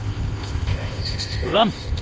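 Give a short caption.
Steady low rumble of an idling vehicle engine under scattered background voices.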